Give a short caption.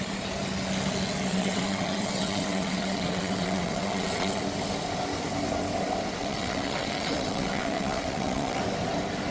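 Helicopter hovering and working slowly along a tree line with a suspended multi-blade circular-saw tree trimmer.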